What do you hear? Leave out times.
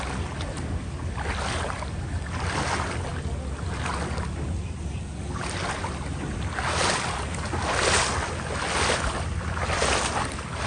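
A small boat's motor running steadily at a low pitch while moving through floodwater.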